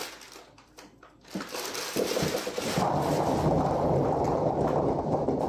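Rustling and a few light clicks, then a loud, steady rushing rumble starts about two seconds in and keeps on.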